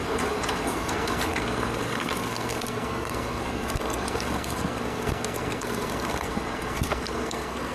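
Scattered light clicks and knocks of a screwdriver and the power station's plastic case parts being handled and fitted together, with a few sharper knocks about four, five and seven seconds in, over a steady low hum.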